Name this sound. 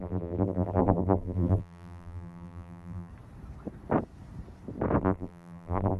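wind noise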